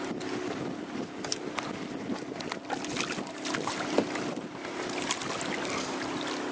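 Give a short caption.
Wind buffeting the microphone over water slapping and splashing beside a boat hull as a hooked redfish is brought up alongside, with scattered sharp splashes, over a steady motor hum.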